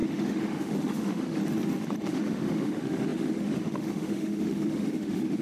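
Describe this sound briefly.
Inside an airliner cabin as the jet rolls along the runway after landing: a steady rumble of engines, airflow and wheels, with a few scattered light clicks.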